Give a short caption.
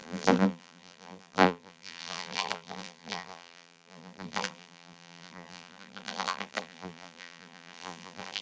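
Handling a painted, cheese-shaped storage box: its panels and lid are swung open and shut, giving irregular knocks, clicks and short scrapes in clusters.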